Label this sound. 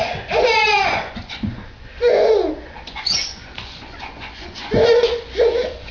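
baby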